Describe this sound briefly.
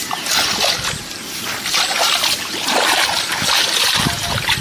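Shallow muddy water sloshing and splashing in irregular bursts as bare feet and hands wade through a narrow ditch.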